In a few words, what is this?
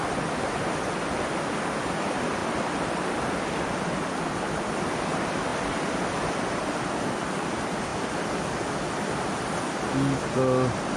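river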